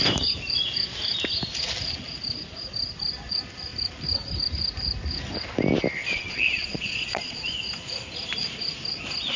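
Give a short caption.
Cricket chirping steadily in an evenly pulsed, high-pitched trill.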